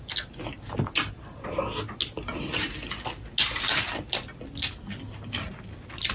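Close-miked eating of a taco salad made with broken hard taco shells: crisp crunching and chewing, with scattered sharp crackles as the shell pieces are picked at by hand. The crunching is densest about three and a half seconds in.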